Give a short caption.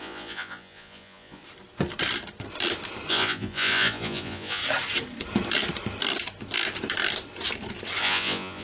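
Handheld tape runner being pushed along the back of patterned paper in repeated short strokes, its gear mechanism clicking and ratcheting as the adhesive is laid down.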